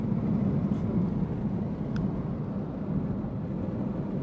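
Steady road and engine noise of a car driving along an asphalt highway, heard from inside the cabin, with a single short click about two seconds in.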